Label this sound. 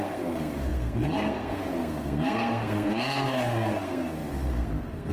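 car exhaust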